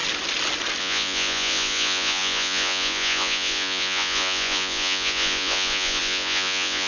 kautenbach, fountain
A small fountain placed in the village center nearby a playground and a public parking place.
Kautenbach, Brunnen
Ein kleiner Brunnen in der Dorfmitte neben einem Spielplatz und einem öffentlichem Parkplatz.
Project - Klangraum Our - topographic field recordings, sound objects and social ambiences